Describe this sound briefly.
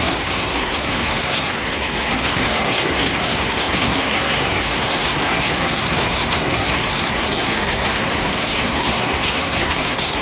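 Steady rain falling onto shallow standing water among reeds and grass: an even, unbroken sound of drops striking the water surface.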